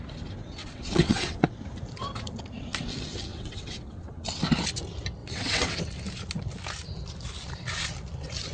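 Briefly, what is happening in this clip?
A hand shovel scooping potting soil and dropping it into a plastic tub around a papaya plant: soft scrapes and rustles of soil, with a few short knocks of the shovel.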